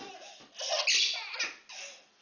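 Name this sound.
ball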